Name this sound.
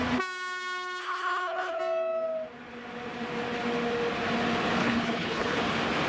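freight train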